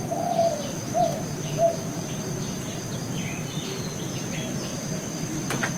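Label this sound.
dove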